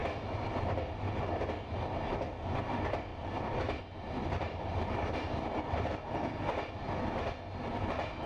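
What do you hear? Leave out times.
Electric train running steadily at speed, heard from the driver's cab: a continuous rumble and hum with wheels clicking over rail joints.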